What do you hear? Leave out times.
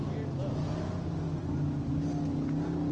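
Engine of a lifted mud-bogging pickup on oversized tires, revving up and down as it churns through deep mud and water.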